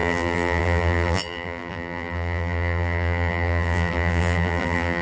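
Portable cartridge gas stove burning steadily under a pot of soup as it is stirred, with a light spoon clink about one and a half seconds in, where the sound dips briefly before building back.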